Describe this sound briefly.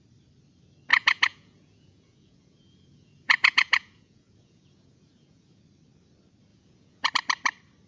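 Common moorhen calling.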